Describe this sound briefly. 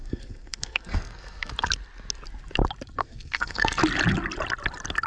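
Sea water sloshing, splashing and gurgling around a camera at the waterline that dips under the surface, with irregular sharp splashes and knocks as a diver swims out.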